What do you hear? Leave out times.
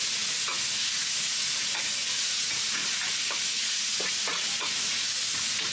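Rice noodles, bean sprouts and greens sizzling in oil in a large shallow wok while being stir-fried, with a metal spatula scraping and clacking against the pan many times.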